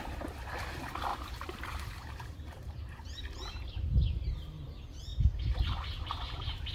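Shallow muddy pond water sloshing and splashing as people wade and grope through it by hand, with a few short bird chirps in the middle.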